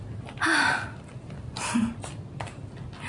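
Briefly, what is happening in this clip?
A young woman's soft breathy laughter: a few short puffs of breath.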